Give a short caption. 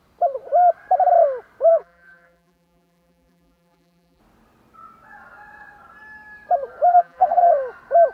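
Caged decoy spotted dove cooing.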